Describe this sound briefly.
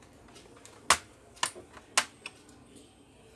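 Plastic snap clips of a Toshiba Satellite C660 laptop's bottom access cover clicking and snapping as the cover is pried off with a thin pry tool. The clicks come irregularly.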